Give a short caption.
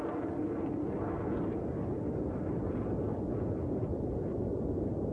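Jet noise of a Rockwell B-1B swing-wing bomber flying past.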